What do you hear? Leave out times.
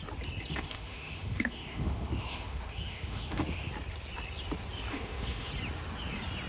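Fillet knife cutting along the Y-bones of a northern pike, with faint scattered clicks and scrapes as the blade runs against the bones.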